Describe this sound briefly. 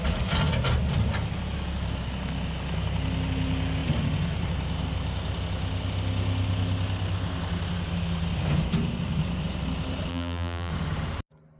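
Compact tractor's diesel engine running while its front loader works a pile of brush.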